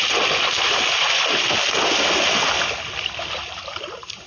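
Shallow muddy pond water splashing and sloshing as a bamboo cone fish trap is slammed down into it, in a quick run of splashes that dies down about three seconds in.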